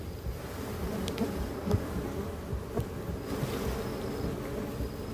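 Swarm of dwarf honeybees buzzing steadily and densely around their exposed single comb as it is handled, with many bees in the air.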